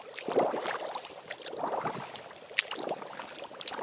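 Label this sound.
water splashing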